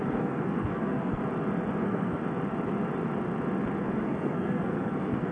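Fresh Breeze Monster single-cylinder two-stroke paramotor engine running at a steady cruise throttle, mixed with the rush of wind in flight. It comes through as a dull, even drone, cut off in the highs as by a helmet headset microphone.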